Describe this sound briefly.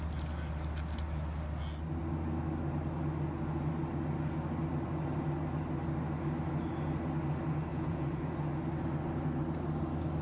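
Steady in-cabin drone of a Boeing 737-700 airliner in flight: its CFM56 jet engines and airflow running as one low, even roar.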